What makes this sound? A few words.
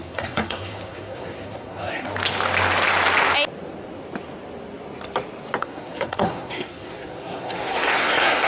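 table tennis ball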